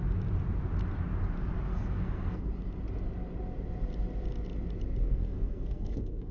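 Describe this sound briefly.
JAC T50 SUV's 1.6-litre 16-valve four-cylinder engine and tyres as the car pulls away and drives, a steady low rumble.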